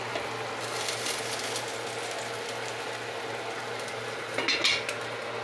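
Aluminium pot lid handled over a pot of simmering curry, clattering twice against the pot about three-quarters of the way through, over a steady background hum.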